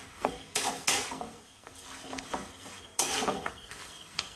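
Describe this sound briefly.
Chicken and spice mixture being stirred in a non-stick pan, with irregular scrapes and knocks against the pan in short clusters.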